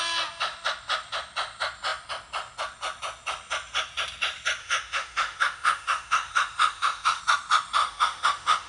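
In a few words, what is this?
model train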